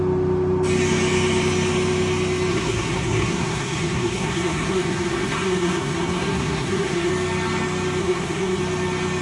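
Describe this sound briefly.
Antique circular sawmill ripping a pine 2x12.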